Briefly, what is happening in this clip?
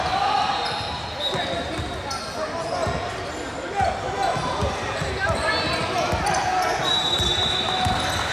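Echoing gymnasium ambience: a murmur of many voices, basketballs bouncing on the hardwood floor, and a few short, high sneaker squeaks.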